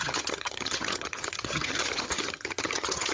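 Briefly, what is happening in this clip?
Plastic snack bag crinkling and rustling in the hands as it is torn open.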